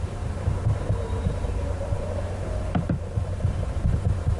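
Steady low electrical hum picked up by the microphone, with scattered soft low thumps. About two and a half seconds in come two quick, sharp computer mouse clicks.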